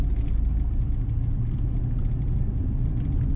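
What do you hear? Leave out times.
Steady low rumble of a car driving along a town street, heard from inside the cabin: engine and tyre noise, with a few faint light clicks.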